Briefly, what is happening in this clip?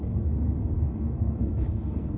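Car road and engine noise heard inside the cabin while driving.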